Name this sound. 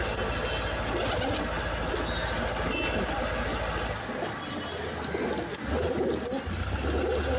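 pigeon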